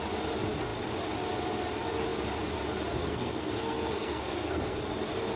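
Large-format flex banner printer running, its print-head carriage shuttling back and forth across the banner. It makes a steady whirring hiss, with a faint hum that comes and goes every second or two.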